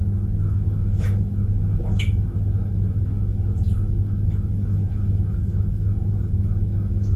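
A steady low electrical hum, with a few faint, short sips from a teacup in the first half.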